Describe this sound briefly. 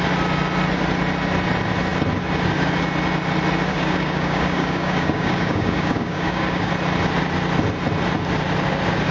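Drilling rig machinery running with a loud, steady drone on the rig floor while casing is run in.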